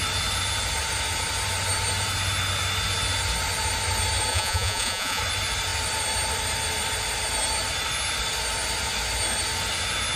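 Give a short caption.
Cordless drill boring into a wooden porch post, its motor whining at a steady pitch.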